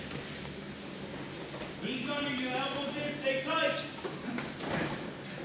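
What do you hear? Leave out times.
A man's voice shouting coaching calls in a large, echoing practice room.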